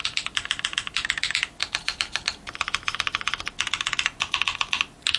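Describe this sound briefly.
Keychron Q3 TKL mechanical keyboard, modded with lubed and filmed Alpaca linear switches and GMK Apollo keycaps, being typed on and pressed key by key.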